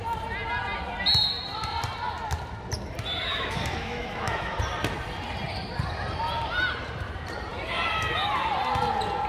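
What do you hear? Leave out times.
Indoor volleyball play: the ball is struck again and again in serves, passes and hits, sharp smacks scattered through. Behind them, players and spectators call out.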